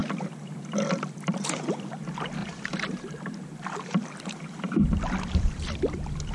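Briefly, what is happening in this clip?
Kayak paddling.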